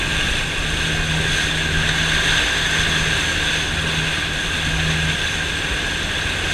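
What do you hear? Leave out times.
Steady rush of wind and water from a sailboat under way through choppy sea, its wake churning, with a low hum that comes and goes.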